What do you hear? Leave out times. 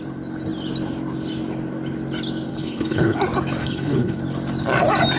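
Dogs play-wrestling.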